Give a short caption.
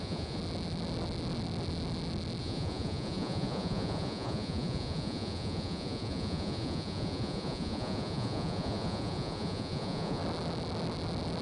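Steady rush of wind and road noise from a vehicle cruising at highway speed, with a low steady engine hum underneath.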